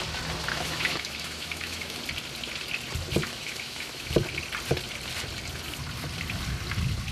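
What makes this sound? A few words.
frying, knife chopping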